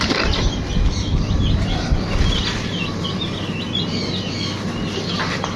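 A short flurry of flapping wings, then a run of quick, high chirps from small aviary birds.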